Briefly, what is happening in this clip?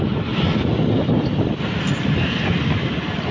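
Road traffic heard from a moving vehicle: a steady rush of engines, tyres and wind.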